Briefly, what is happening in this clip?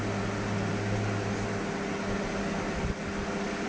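Steady electric hum with an even hiss from a running room appliance, such as a fan.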